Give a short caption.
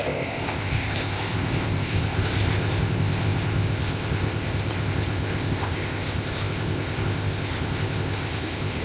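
Steady low rumble inside a car cabin while driving in rain: engine and tyres on a wet road.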